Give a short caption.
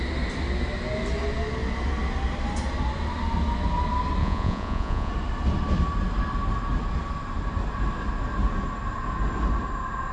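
London Underground S7 Stock District Line train pulling out.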